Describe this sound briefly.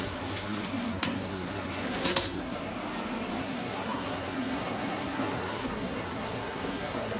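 KONE traction elevator, a steady mechanical hum inside the car with a few sharp clicks scattered through it.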